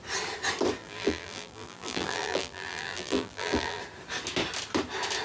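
Trainer-clad feet landing on a wooden floor during quick step-overs of an aerobic step, sharp footfalls coming roughly in pairs a little under a second apart, with hard breathing between them.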